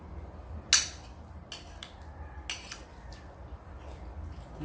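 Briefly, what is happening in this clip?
Metal spoons clicking against a small plate as ice cream is scooped and eaten: a few sharp clicks.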